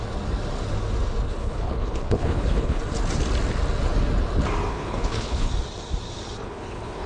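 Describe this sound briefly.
Wind rumbling on the microphone of a moving bicycle, mixed with road and traffic noise.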